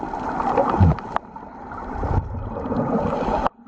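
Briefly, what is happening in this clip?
Muffled rushing and sloshing of water around a camera held underwater, swelling and easing in waves, with a few faint clicks.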